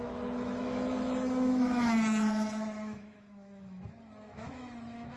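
Honda Civic race car with a K20 four-cylinder engine at high revs, approaching and passing close by; its engine note drops in pitch as it goes past about two seconds in. It fades, then is heard again at a steady high pitch, quieter, near the end.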